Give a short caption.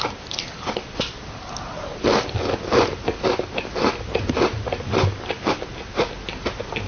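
Close-up chewing of crunchy crackers: runs of crisp, irregular crunches with short pauses.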